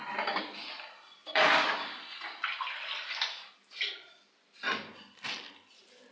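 Water splashing and pouring into a vessel in several short bursts, the loudest about one and a half seconds in: soybean chunks being put to soak.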